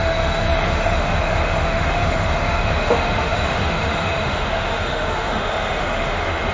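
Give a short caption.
WAG-7 electric freight locomotive and its wagons on the move.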